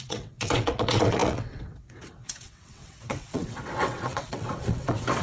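Rapid light taps and clicks of a clear acrylic stamp block and photopolymer stamp being tapped on an ink pad and pressed onto cardstock, in two bursts with a short pause about one and a half seconds in.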